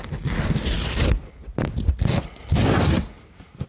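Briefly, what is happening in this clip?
Cardboard packaging being unpacked by hand: box flaps pulled open and cardboard scraping, sliding and rustling in irregular bursts.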